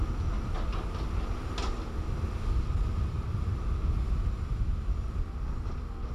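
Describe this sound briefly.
Diesel engines of heavy road-construction machinery, a motor grader with a dump truck and an excavator close by, running steadily in a low rumble, with a few sharp knocks from the working machines.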